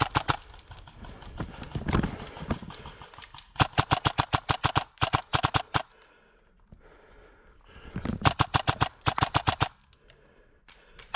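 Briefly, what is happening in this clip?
Airsoft electric gun (AEG) firing several short full-auto bursts, each a quick even run of sharp cracks.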